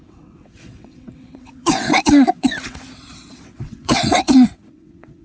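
A person coughing in two short fits about two seconds apart, each a quick run of several harsh coughs.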